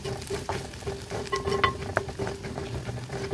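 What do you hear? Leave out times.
A spoon stirring and scraping onions and chilli powder as they fry in oil in an earthenware clay pot, with scattered clicks and scrapes against the pot.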